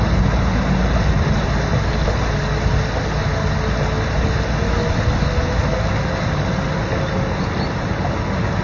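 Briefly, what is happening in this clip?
Steady rush of a shallow river running over gravel, with wind rumbling on the microphone.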